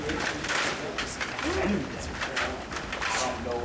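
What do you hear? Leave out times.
Stiga table hockey game in play: irregular clacking and knocking of the rods and plastic players being worked, with people talking in the background.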